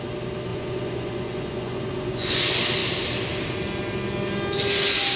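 TMB 2000-series metro train standing at the platform with a steady hum from its onboard equipment, broken by two loud bursts of compressed-air hiss. The first comes about two seconds in and the second about four and a half seconds in, each lasting about a second.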